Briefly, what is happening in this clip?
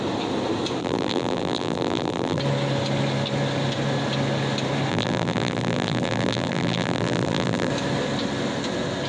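Old black stationary diesel engine running, driving a wheat grinding mill through flat belts: a steady low hum with the noise of the belt-driven machinery, growing louder in steps.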